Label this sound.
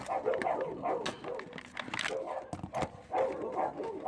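plastic packaging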